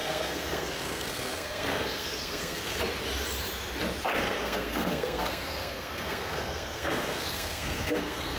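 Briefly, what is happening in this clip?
RC short course trucks racing on a dirt track: a steady mix of motor whine and tyre noise that rises and falls as the trucks pass, with several sharp knocks from landings and bumps.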